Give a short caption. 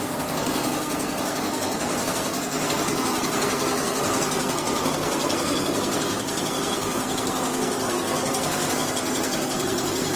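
Multi-head Barudan commercial embroidery machine running, its needles stitching together in a steady, rapid rattle.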